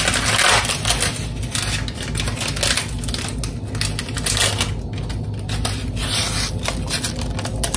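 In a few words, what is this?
plastic sachet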